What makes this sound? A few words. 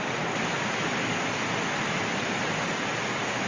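rain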